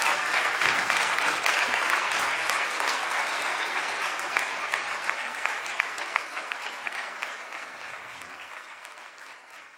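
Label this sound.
applause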